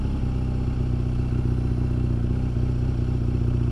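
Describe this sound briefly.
BMW R1200GS flat-twin engine running steadily at low road speed.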